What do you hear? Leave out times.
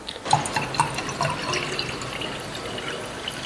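Sparkling water poured into a wine glass, splashing and fizzing.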